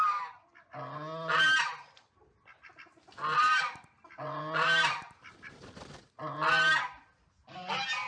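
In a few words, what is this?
goose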